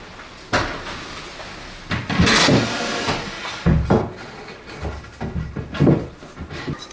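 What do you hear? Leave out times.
Lengths of planed timber handled and set in place on top of wardrobe frames: a series of wooden knocks, clunks and short scrapes.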